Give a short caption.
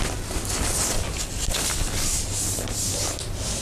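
A sheet of paper being folded and its creases pressed flat by hand: faint rustling and sliding, with a few sharp little clicks and taps.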